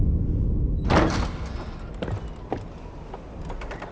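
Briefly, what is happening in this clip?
Hut doors being opened and shut.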